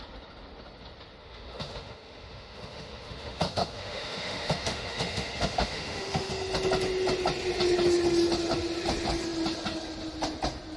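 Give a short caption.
JR West 213 series electric train approaching and passing close by, its wheels clicking over the rail joints.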